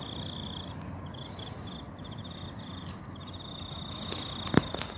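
Insect chirping in repeated rapid trills at a high, steady pitch, with one sharp click near the end.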